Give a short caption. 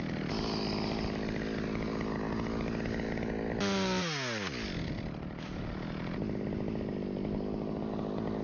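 Top-handle two-stroke chainsaw running under load as it cuts through a eucalyptus stem.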